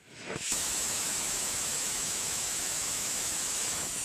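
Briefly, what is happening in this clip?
A homemade 54 mm three-grain solid rocket motor of Wimpy Red propellant, about a J400, firing in a static test: a small pop or two as it lights.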